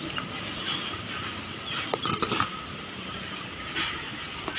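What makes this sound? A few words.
animal chirps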